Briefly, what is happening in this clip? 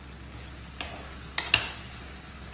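Mutton and gravy sizzling in a frying pan while a spatula stirs them.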